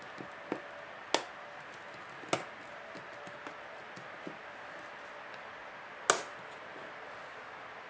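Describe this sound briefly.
Sharp clicks and snaps of a Samsung Galaxy Tab 3's small internal parts being pried and unclipped with a small tool.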